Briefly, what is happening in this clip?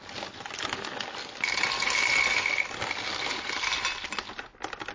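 Plastic snack bag crinkling as it is cut open and handled.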